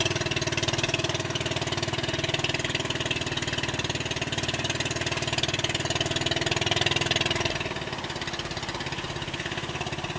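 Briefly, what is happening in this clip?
Small boat engine of a motorized outrigger canoe running steadily under way, with water rushing along the hull.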